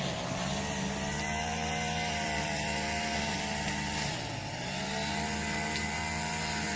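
A small petrol engine runs steadily at a fairly even pitch. A little over four seconds in, its pitch dips sharply for about half a second, then comes back up.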